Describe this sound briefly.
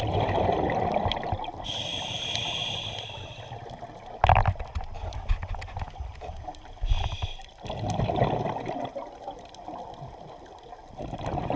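A scuba diver breathing through a regulator underwater.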